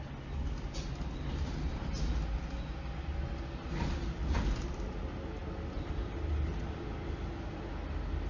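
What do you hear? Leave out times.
Volvo B8RLE bus's rear-mounted 7.7-litre six-cylinder diesel running under way, heard inside the saloon as a steady low rumble with engine drone and road noise.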